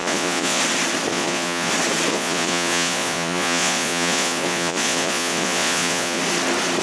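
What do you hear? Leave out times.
Boat motor running with a steady drone and a slow regular pulsing.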